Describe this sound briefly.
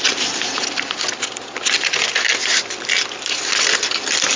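Origami paper crinkling and rustling as it is folded and creased by hand, in irregular spells of crackling.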